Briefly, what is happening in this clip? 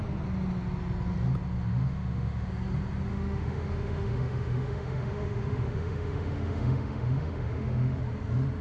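Wheel loader's diesel engine working, its pitch rising and falling as it revs and eases off, with occasional knocks.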